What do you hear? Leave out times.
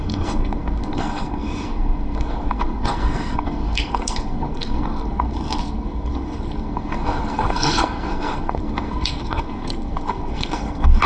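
Eating at a table: chewing and crunching green onion kimchi, with a spoon and metal chopsticks clicking against a ceramic bowl now and then.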